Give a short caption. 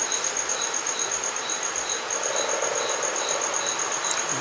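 A cricket chirping steadily in the background: a fast, even, high-pitched pulsing.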